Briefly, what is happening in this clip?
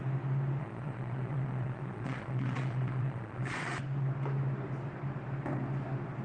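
A plastic blender jar and lid being handled: a few soft knocks.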